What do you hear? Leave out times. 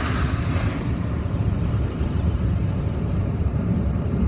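Automatic tunnel car wash machinery heard from inside the car's cabin: a steady deep rumble of water and wash equipment working over the car.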